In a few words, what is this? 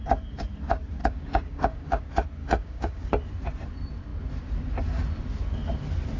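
cleaver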